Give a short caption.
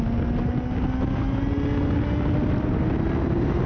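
Motorcycle engine heard onboard while riding on track.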